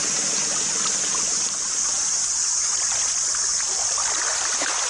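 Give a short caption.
Steady ambient wetland sound of water trickling, under a constant high hiss.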